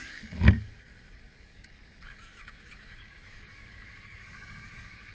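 A loud thump about a second in, then a Kawasaki Ninja motorcycle running steadily on track, its engine and wind noise heard from a body-mounted camera.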